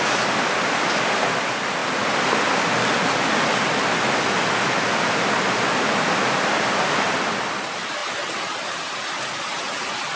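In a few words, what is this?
rain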